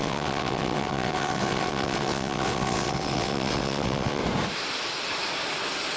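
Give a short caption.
Class 52 steam locomotive 52 8080-5 working hard with a rhythmic exhaust beat that fades away.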